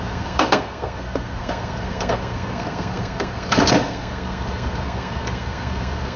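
Car battery hold-down bracket being fitted over the battery: two sharp metal clicks about half a second in, then a louder short clatter of knocks a little after four seconds, with a few faint ticks between.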